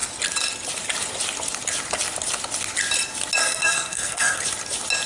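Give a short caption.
A metal utensil hand-beating eggs into sugar and olive oil in a glass bowl, with irregular clinks against the glass that ring briefly.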